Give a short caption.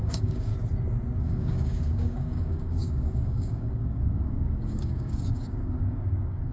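Steady low background rumble, with a few faint clicks from a folding knife and gloved hands handling it.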